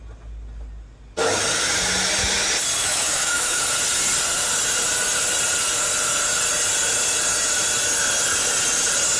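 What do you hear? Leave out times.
Restored electric circular saw cutting through a wooden board with a loud, high ripping whine.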